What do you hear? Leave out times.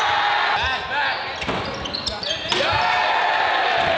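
Basketball game sound in a gym: the ball bouncing on the hardwood court, with a crowd's voices rising and swelling into a cheer at the dunks.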